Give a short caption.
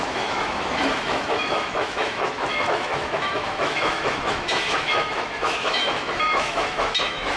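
Two steam locomotives at work on a narrow-gauge passenger train: rapid exhaust beats and running noise.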